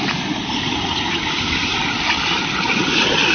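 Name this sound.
flowing water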